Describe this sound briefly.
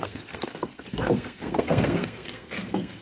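Cows licking and eating salt at a trough.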